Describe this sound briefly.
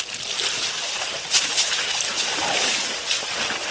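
African elephants wading into a shallow waterhole, the water splashing and sloshing.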